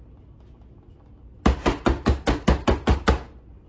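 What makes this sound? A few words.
baking pan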